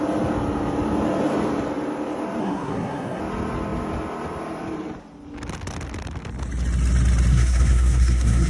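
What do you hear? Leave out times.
Cigarette go-fast speedboat engines.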